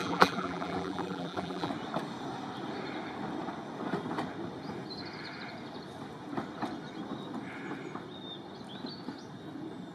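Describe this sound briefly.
15-inch-gauge miniature railway coaches rolling past, with sharp wheel clicks over the rail joints and pointwork.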